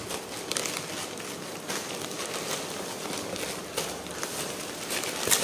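Scissors cutting into a plastic courier mailer: the plastic crinkles and rustles, with several sharp snips of the blades.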